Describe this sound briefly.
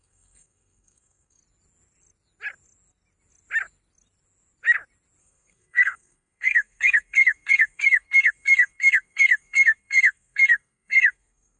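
Female grey francolin calling.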